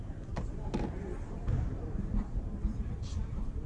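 A basketball bounced a few times on a hardwood gym floor, short sharp thuds, the clearest two about half a second apart near the one-second mark, over the chatter of spectators.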